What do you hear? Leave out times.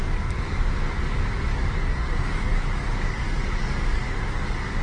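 Steady engine and road rumble of a car driving, heard from inside the cabin.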